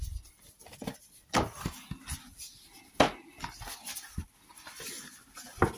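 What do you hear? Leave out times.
A glossy paper dust jacket rustling and crinkling as it is slid off a large hardcover book, with several sharp taps and knocks as the book is handled.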